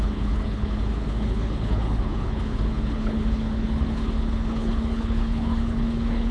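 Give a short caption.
Inside an ADL Enviro500 MMC double-decker bus on the move: its Cummins L9 Euro 6 diesel and ZF Ecolife automatic gearbox run under a steady drone over road rumble.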